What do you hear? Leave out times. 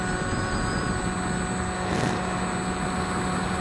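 Bixler 2 model plane's electric motor and pusher propeller whining steadily under a rush of wind noise on the onboard microphone.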